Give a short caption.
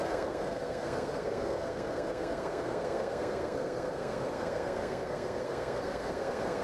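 Onboard sound of a Bixler 1.1 RC glider in flight: a steady rush of wind over the airframe with the stock electric motor and propeller whining faintly, the pitch of the whine drifting a little.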